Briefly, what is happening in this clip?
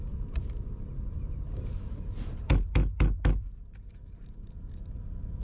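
Four quick knocks on the plastic housing of a 2006 Honda Odyssey's front HVAC blower motor, tapped to see whether a sticking motor will start. The blower stays silent through the tapping, over the low steady rumble of the idling engine.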